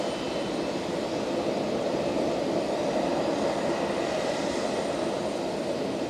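Jet airliner engines running steadily as the aircraft taxis on the runway, a continuous even noise that swells a little midway.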